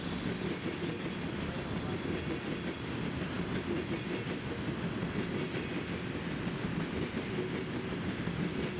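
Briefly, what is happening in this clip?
Loaded freight train of tank cars rolling past at a steady speed, a continuous rumble of steel wheels on rail with clickety-clack over the rail joints. Faint, brief high-pitched wheel squeals come and go.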